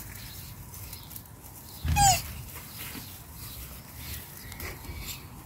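A male tortoise gives one short squeak about two seconds in, the call males make while courting and mounting a female; otherwise only faint background.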